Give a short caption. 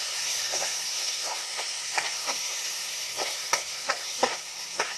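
Minced meat, chili and holy basil stir-frying in a nonstick pan.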